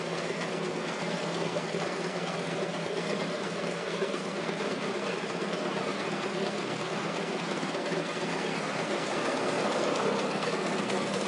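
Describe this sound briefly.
PP string wound filter cartridge machine running, winding polypropylene yarn onto a filter cartridge.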